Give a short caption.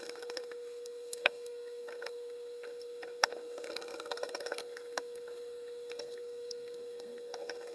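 Fast-forwarded sound of small screws being driven back into a laptop hard drive's metal caddy: faint scattered clicks over a steady single-pitch hum.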